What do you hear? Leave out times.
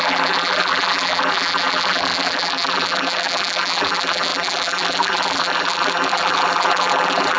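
City road traffic.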